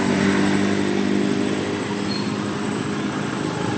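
A steady engine drone, even in pitch, slowly fading away.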